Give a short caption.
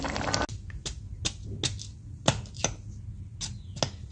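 Fresh bamboo shoot sheaths being torn off by hand.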